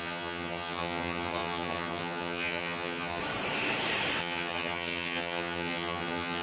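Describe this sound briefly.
Gantry CNC machining center milling a large casting under coolant spray: steady cutting and spindle noise with a constant hum.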